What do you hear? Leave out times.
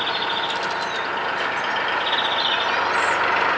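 Small birds chirping and twittering over a background hiss.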